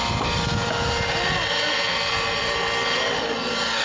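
Glow-fuel (nitro) engined RC helicopter flying low and fast: a steady, high engine and rotor whine made of several pitched tones together.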